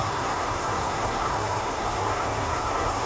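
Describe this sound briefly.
Milling machine running under feed, a roughing end mill taking a half-inch-deep cut along a slot, with a steady whine and the hiss of an air-driven mist coolant sprayer.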